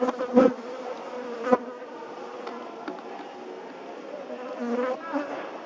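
An insect buzzing close by, a steady hum that wavers slightly in pitch, with two sharp clicks about a half and one and a half seconds in.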